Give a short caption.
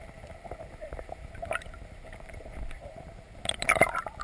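Muffled water noise picked up by a camera held underwater: a steady low rumble.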